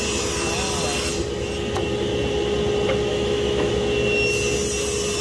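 A plywood panel sliding along the metal top of a table saw, pushed by a 2x4 push block: wood rubbing on metal over a steady hum.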